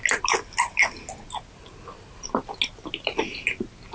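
Close-miked chewing of raw beef liver: wet mouth clicks and smacks, a thick run in the first second and a half and another cluster later on.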